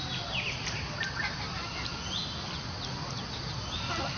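Outdoor yard ambience: a steady low rumble with scattered short, high chirps and calls throughout.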